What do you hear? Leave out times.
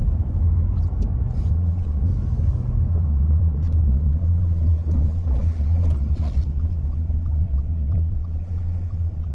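Car driving slowly through town, heard from inside the cabin as a low rumble of engine and road.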